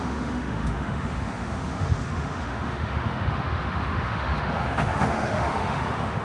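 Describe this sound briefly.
City street traffic.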